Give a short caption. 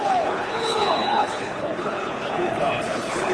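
Echoing arena crowd noise at a wrestling tournament: many voices of spectators and coaches talking and calling out at once, with no single voice standing out. A few short, steady high tones sound now and then.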